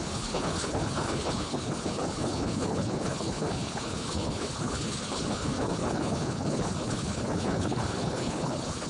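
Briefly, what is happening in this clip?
Steam locomotive whistle blown in the grade-crossing pattern, long, long, short, long.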